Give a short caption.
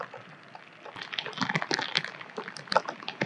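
Water dripping and splashing: irregular sharp drips scattered throughout.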